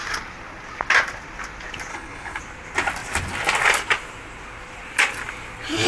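Plastic toy racing truck pushed by hand over gritty dirt on a concrete floor: its wheels scrape and rattle over the grit, with sharp plastic clicks as it knocks down, one about a second in and a louder one near the end.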